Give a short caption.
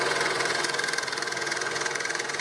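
Hegner fret saw (scroll saw) running at a fairly high speed, its reciprocating blade cutting a curved line through a thin wooden board.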